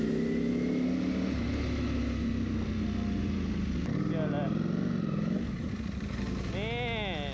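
Motorcycle engine running steadily at idle, easing a little about five and a half seconds in, with a short voice near the end.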